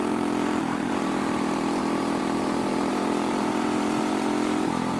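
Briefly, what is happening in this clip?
Quarter midget's Briggs & Stratton Animal single-cylinder engine running at a steady high speed, heard close from the onboard camera.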